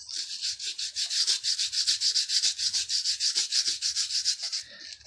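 Sandpaper rubbing on a balsa-wood float body as it is twisted in the paper to shape it to a point. The rasping strokes are quick and even, and they stop about five seconds in.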